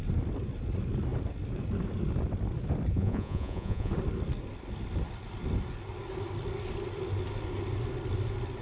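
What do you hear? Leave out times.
Wind buffeting the microphone and road traffic noise during a road bike ride.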